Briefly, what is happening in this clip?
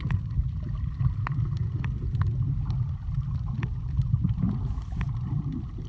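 Underwater sound picked up by a submerged camera: a muffled low rumble of moving water, swelling and easing, with scattered sharp clicks throughout.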